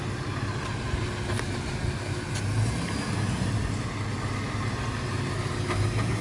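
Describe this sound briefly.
First-generation Nissan Xterra's engine running at low speed as it crawls through a rutted sand washout, the revs swelling and easing as throttle is fed in and backed off.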